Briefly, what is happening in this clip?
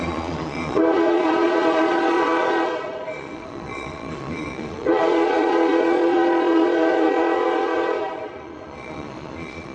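Freight locomotive air horn sounding the grade-crossing signal as the train approaches: two long blasts, a short one and a final long one, over the loud running noise of the train. After the horn, a quieter steady outdoor noise follows with a few faint knocks.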